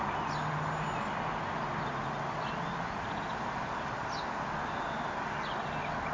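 Steady outdoor background noise with a low hum that fades out and back in, and a few faint high chirps.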